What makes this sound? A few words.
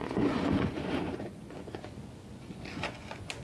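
book page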